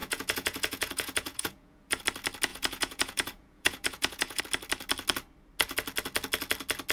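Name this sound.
mechanical keyboard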